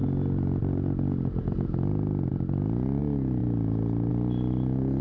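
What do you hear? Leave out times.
Benelli TNT 300's parallel-twin engine running through an SC Project aftermarket exhaust, heard from the rider's seat while riding in traffic. It holds steady revs.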